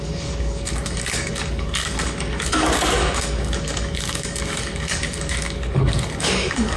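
Small plastic bag crinkling and rustling in short, scattered bursts as it is handled, loudest about three seconds in, with a soft bump about six seconds in.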